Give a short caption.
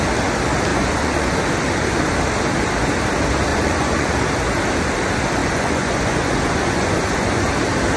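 River water pouring over the low drops of a stepped riverbed, a steady, unbroken rush.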